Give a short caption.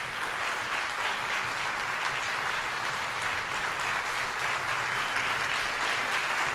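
Audience applauding steadily, faint and even throughout.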